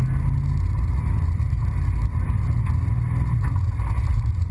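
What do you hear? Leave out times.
Super Late Model race car's V8 engine running low and steady as the car rolls slowly at low speed.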